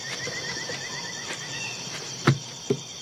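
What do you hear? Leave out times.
Film soundtrack of quiet rainforest ambience: a steady high insect drone.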